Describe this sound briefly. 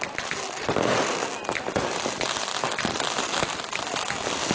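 Fireworks going off all around: many sharp bangs and crackles from exploding rockets and firecrackers over a steady hiss.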